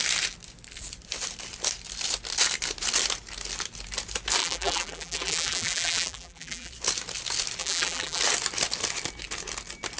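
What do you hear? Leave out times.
Plastic wrappers of basketball trading-card packs crinkling and tearing as packs are ripped open, with the cards handled and shuffled.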